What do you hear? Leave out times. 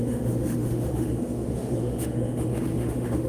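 Orange wax crayon rubbing back and forth on paper in continuous colouring strokes, over a steady low hum.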